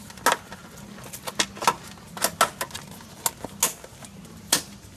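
Snap fasteners on a café racer seat pad clicking into place as the pad is pressed onto the seat base: a run of about eight sharp, irregular clicks, one of the loudest near the end.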